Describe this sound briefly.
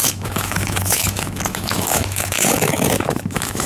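Paper cutouts handled by hand, crinkling and rustling, with stretches of peeling and tearing as a thin paper strip is pulled off.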